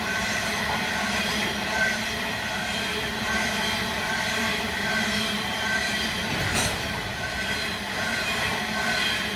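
Coal train hopper wagons rolling past on steel wheels: a steady rumble of wheels on rail with high ringing tones running through it, and one sharper clunk about seven seconds in.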